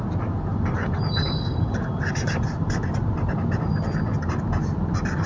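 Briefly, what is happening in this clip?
Green pen scratching on paper as a line of handwriting is written, in many short faint strokes over a low steady room hum.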